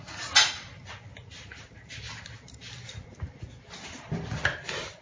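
A dog gnawing on a large tomahawk rib eye bone: scattered sharp cracks and knocks of teeth on bone, the loudest about half a second in, with a cluster of louder knocks about four seconds in.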